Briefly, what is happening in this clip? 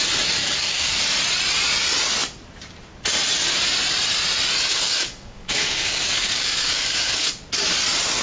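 Aerosol can of brake parts cleaner spraying into a motorcycle fork tube.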